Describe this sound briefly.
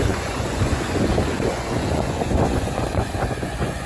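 Small ocean waves breaking and washing up a sandy beach, with gusty wind buffeting the microphone.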